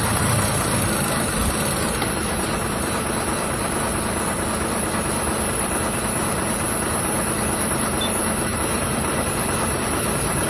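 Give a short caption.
Steady rumble and hiss of an idling vehicle engine.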